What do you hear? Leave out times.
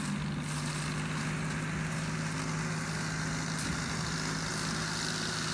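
Concrete transit mixer truck's diesel engine running steadily to turn the drum while it discharges wet concrete down its chute.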